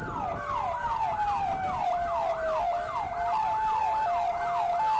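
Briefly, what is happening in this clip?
Sirens of several fire trucks sounding at once.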